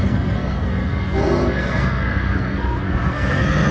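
Off-road racing car engine running, a low steady drone.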